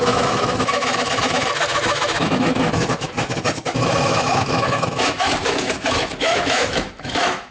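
Hand hacksaw cutting through a thin aluminium plate, a steady run of quick rasping strokes that stops briefly near the end.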